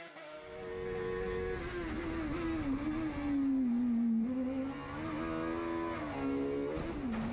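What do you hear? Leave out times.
Speedcar GTR race car engine revving hard and changing up and down through the gears, its pitch rising and falling, heard first at the roadside and later from inside the cockpit.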